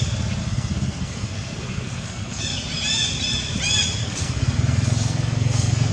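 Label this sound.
engine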